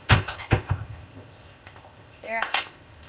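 A loud knock followed by a quick cluster of clattering knocks as a square ceramic serving platter is fetched and set down on a stone kitchen counter.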